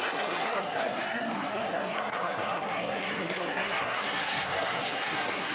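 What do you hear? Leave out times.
A Red Arrows BAE Hawk T1 jet, powered by a Rolls-Royce Adour turbofan, flying past loud and close. The steady jet noise has a sweeping, phasing whoosh as the aircraft passes.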